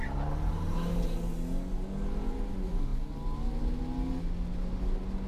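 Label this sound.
car engine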